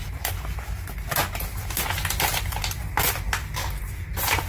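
Packaging crinkling and rustling as it is handled, with irregular sharp crackles and a few light clicks.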